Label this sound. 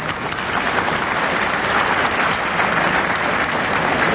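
applause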